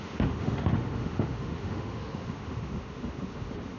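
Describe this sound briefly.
Aerial firework shells bursting in a display: about ten sharp booms spaced unevenly, with a low rumble between them.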